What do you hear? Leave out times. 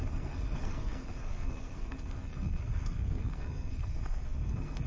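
Mountain bike ridden fast over a dirt singletrack: a loud steady rumble of wind buffeting the camera microphone and tyres on the dirt.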